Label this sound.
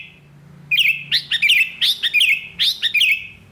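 leafbird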